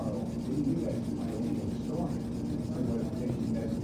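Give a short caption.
Marker rubbing back and forth on paper while colouring in, faint, over a steady low hum.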